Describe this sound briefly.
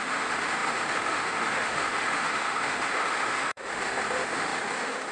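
Milling machine running with a steady motor hum and whine, no cutting heard. The sound drops out briefly several times.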